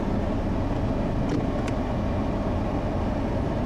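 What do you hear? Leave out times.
Steady cabin hum of a running 2018 Nissan Kicks, heard from inside the car.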